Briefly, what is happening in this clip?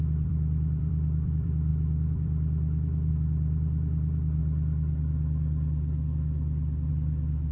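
Truck engine starting up.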